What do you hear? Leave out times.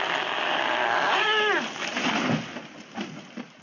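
A cut tree falling.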